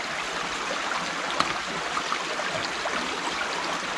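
Small creek flowing over rocks, a steady babbling water sound, with a few light splashes and knocks from wading in the shallow water, the sharpest about one and a half seconds in.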